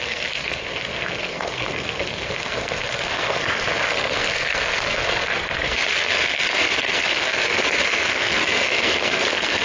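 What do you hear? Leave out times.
Flour-coated fish steaks frying in hot oil in a large pan, a steady sizzle.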